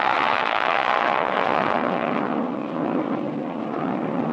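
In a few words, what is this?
jet engine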